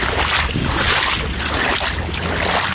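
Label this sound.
wading water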